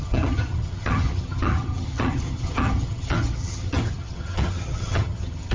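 Footsteps climbing a metal ladder and stairs: evenly paced knocks, about two steps a second, some with a short hollow ring. A steady low electrical hum runs underneath.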